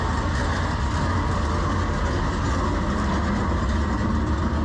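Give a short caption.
Several dirt super late model race cars' V8 engines idling together, a loud, steady low-pitched din.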